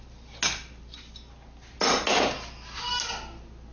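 Metal clanks and clinks from a crescent wrench and loose steel parts being handled on a cast-iron lathe apron: a knock about half a second in, a loud cluster of clanks about two seconds in, and one ringing clink a little after three seconds.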